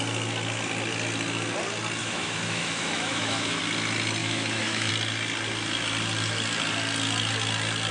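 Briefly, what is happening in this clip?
A motor running steadily at idle: one unchanging low hum, with indistinct voices of people around it.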